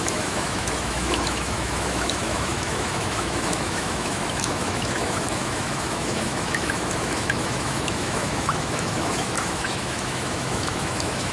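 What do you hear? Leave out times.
Steady rain falling, with individual drops striking close by as scattered sharp ticks.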